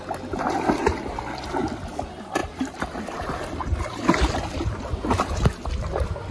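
Pool water splashing and sloshing as swimmers kick and paddle, with irregular sharp splashes.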